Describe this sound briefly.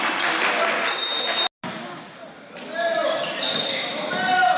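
Basketball game in a large gym: a ball being dribbled on the hardwood floor under a steady wash of voices from spectators and players, echoing in the hall.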